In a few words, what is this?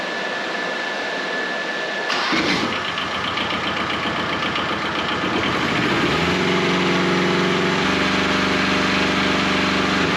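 engine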